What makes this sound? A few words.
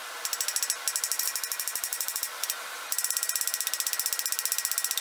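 hammer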